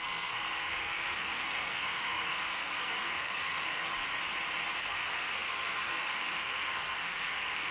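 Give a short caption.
Large band sawmill running steadily, an even mechanical whirr with a hiss in the upper range.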